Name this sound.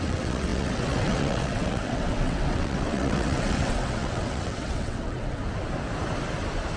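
ocean waves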